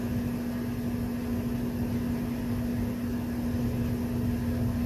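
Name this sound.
hum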